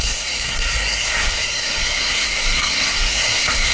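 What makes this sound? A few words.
footsteps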